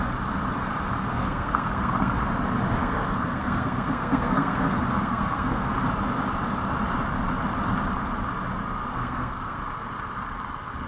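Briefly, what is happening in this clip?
Hero Super Splendor motorcycle's small single-cylinder engine running steadily while riding, with the rumble of the road and wind noise on the mounted microphone.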